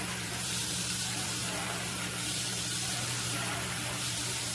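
Vibratory bowl feeder and belt conveyor running, with a steady electric hum and the small metal parts rattling along. Over it is a loud hiss, like compressed air, that swells and eases every second or so.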